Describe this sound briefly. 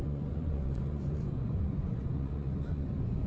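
Steady low rumble of road and wind noise inside a moving car driving along a road.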